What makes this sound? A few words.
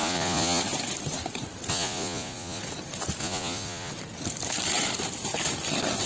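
digging tool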